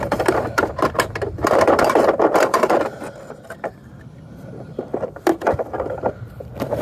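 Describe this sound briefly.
Plastic toy garbage truck and small toy wheelie bins being handled.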